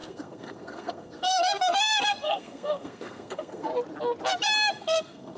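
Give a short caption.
A flock of whooper swans calling.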